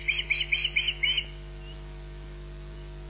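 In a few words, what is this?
osprey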